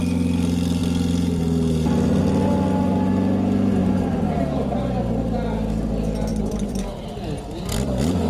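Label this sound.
fire pump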